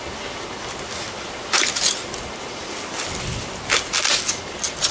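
A few light, sharp clicks and taps at uneven intervals over a quiet hiss: one pair a little under two seconds in, then a quick cluster of about five near the end, the loudest a little past four seconds in.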